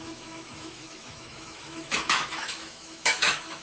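Metal fork scraping and clinking against an aluminium wok while stirring diced vegetables, in two short bursts: one about two seconds in and one near the end.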